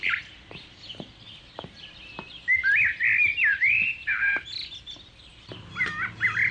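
Songbird singing outdoors in short whistled, slurred phrases, in three bouts with pauses between them.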